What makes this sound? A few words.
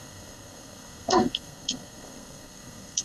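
computer mouse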